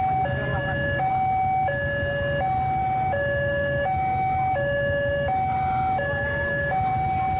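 Railway level-crossing warning alarm sounding a two-tone hi-lo signal, switching between the two tones about every two-thirds of a second: the crossing is closed for an approaching train. Underneath runs the low hum of idling motorcycle engines.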